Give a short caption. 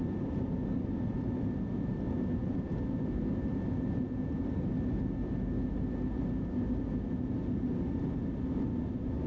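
Airbus A320neo turbofan engines heard from the cabin, spooling up to takeoff thrust.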